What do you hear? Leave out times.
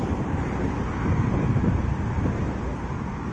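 Steady roadside traffic noise: motorcycles and cars passing close.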